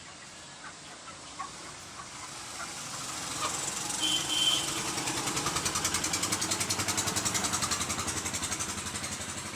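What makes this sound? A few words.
animal call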